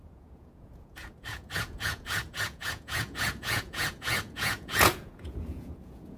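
Milwaukee M18 impact driver hammering on a lag bolt in a steady run of separate strikes, about four a second, lasting about four seconds and ending with one louder strike.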